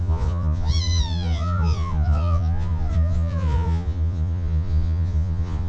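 Several hungry kittens meowing, a run of overlapping high calls that mostly fall in pitch, over the first four seconds. After that come faint small clicks of the kittens eating wet food, with a steady low rumble underneath throughout.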